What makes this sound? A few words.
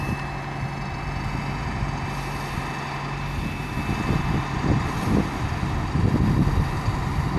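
fire engine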